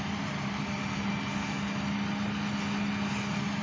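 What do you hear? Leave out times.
Self-propelled forage harvester and tractors chopping and hauling maize for silage, heard from across the field.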